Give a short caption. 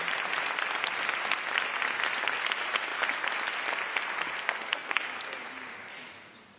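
Audience applauding.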